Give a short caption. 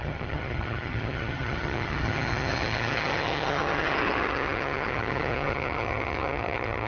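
Class VT614 diesel multiple unit passing.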